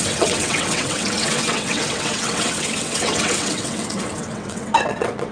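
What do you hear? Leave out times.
Kitchen tap running into the sink, water splashing steadily with a few light knocks of dishware.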